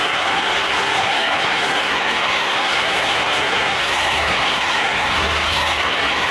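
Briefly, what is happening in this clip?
Model train rolling along its track, a steady rushing rattle of small wheels on the rails.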